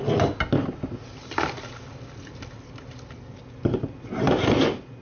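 Thin clear plastic containers being handled: several bursts of clatter, knocks and rustling as a plastic deli cup and its lid are worked and dubia roaches are tipped out into a plastic tub.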